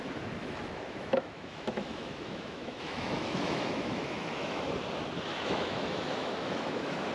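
Small waves washing onto a shingle beach, swelling and easing every couple of seconds, with wind buffeting the microphone. A couple of brief knocks come about one and a half seconds in.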